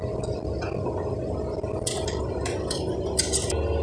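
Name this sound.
parrot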